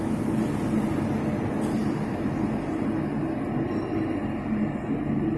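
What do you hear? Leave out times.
Cincinnati Milacron 1000 CNC vertical machining centre running with a steady hum of several low tones while its axes are referenced.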